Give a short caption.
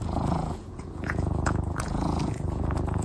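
Brown tabby cat purring steadily while it suckles on its own tail, a kitten-like comfort behaviour.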